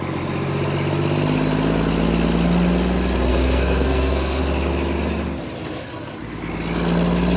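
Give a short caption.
Detroit Diesel engine of a semi truck heard from inside the cab, pulling through the gears: its drone climbs in pitch in each gear, with four short dips where it shifts up.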